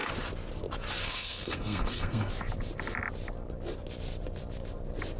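Sketching on a sheet of drawing paper: a drawing tool and the hand scratching and rubbing across the paper in repeated strokes. The longest, loudest stroke comes about a second in, and there is a brief squeak about three seconds in.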